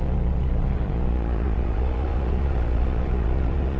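Motorbike engine running steadily at a low, even pitch while it is ridden along a road, with steady road and air noise over it.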